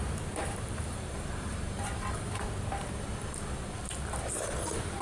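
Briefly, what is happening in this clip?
Close-miked eating: chewing and wet squishing as rice soaked in rasam is mixed by hand on a steel plate, with scattered small clicks.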